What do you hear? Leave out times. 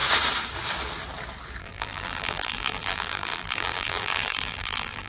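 A sheet of paper crackling and rustling as it is handled and tilted, with small black pellets rolling off it into a plastic tray.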